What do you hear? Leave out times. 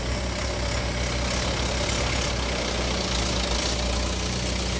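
Diesel engines of a JCB 3DX backhoe loader and tractors running steadily, the engine note shifting several times as the loader works.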